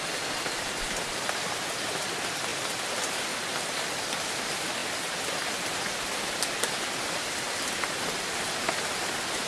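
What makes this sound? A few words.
rain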